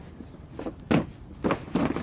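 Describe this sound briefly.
A reinforced polyethylene pond liner (BTL PPL-24) crinkling and rustling in irregular bursts as it is pushed and smoothed down by hand.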